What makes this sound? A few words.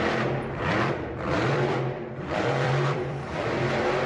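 monster truck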